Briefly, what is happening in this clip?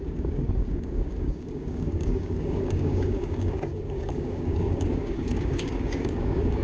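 Wind buffeting the microphone of an action camera on a moving racing bicycle: a steady, dense rumble that dips briefly a few times.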